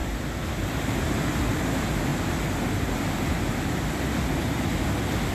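Rushing water of a waterfall and river: a loud, steady, even noise.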